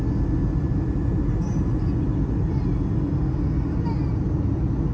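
Steady cabin noise of an Airbus A321 airliner on approach, heard from a window seat over the wing: engine and airflow noise as a constant low rumble with a faint steady whine above it.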